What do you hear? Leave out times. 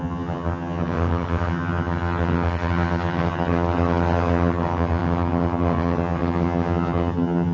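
Boeing 737-800's CFM56 jet engines running steadily at taxi power as the airliner rolls along the runway, a continuous loud roar and hiss.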